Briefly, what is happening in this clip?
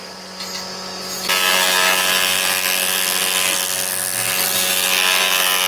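Combination jointer-planer's cutterhead running and planing boards fed across it, a loud steady machine whir and cutting noise whose pitch sags now and then as the wood is pushed through.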